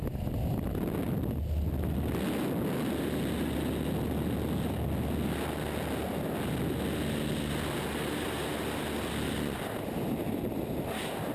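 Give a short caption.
Heavy wind buffeting a helmet-mounted camera's microphone in skydiving.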